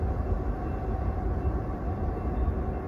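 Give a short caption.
CSX diesel freight train running, a steady low rumble with a faint steady whine above it.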